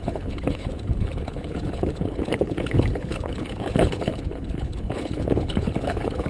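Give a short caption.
Mountain bike rolling over a rocky trail: steady tyre and drivetrain rattle with irregular sharp knocks as the bike clatters over stones.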